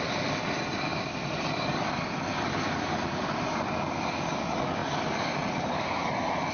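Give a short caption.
Handheld butane blowtorch flame burning with a steady, loud hiss while it browns shredded cheese on lobster halves.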